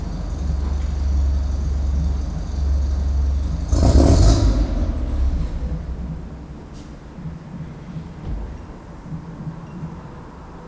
berlin: friedelstraße - the city, the country & me: nervous driver
nervous driver (not able to shut down the motor)
the city, the country & me: april 19, 2011